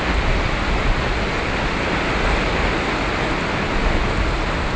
宜蘭市小東里, Yilan County - Heavy rain
Traffic Sound, Next to the railway, Heavy rain, Trains traveling through
Sony PCM D50+ Soundman OKM II
Yilan City, Yilan County, Taiwan, 22 July 2014